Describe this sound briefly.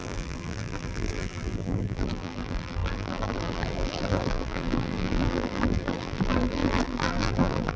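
Mountain bike on a fast enduro descent down a dirt trail: tyres rolling over earth and the frame and parts rattling over bumps and roots, with wind rushing over the camera microphone.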